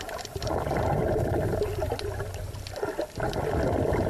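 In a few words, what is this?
water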